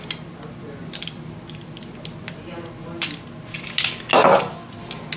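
Small hard objects handled by hand: a few light clicks and taps, with a louder clatter of sharp clicks about four seconds in, as batteries are got ready to go into the headphones' battery compartment.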